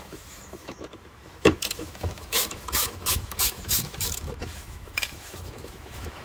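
Hand driver with a T25 Torx bit undoing a door-card bolt: a sharp knock about one and a half seconds in, then a run of irregular mechanical clicks as the driver turns.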